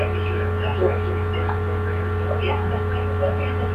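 Low steady electrical mains hum, with a faint, muffled voice leaking from a phone earpiece held to the ear.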